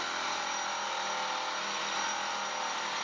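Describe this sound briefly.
Home-built tool and cutter grinder running, its cup grinding wheel grinding a cutter: a steady motor whine over a grinding hiss, the pitch wavering and dipping again and again as the wheel takes the cut. The motor is only just managing the load.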